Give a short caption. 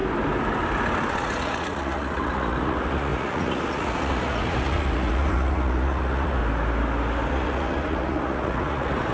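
Highway traffic passing steadily.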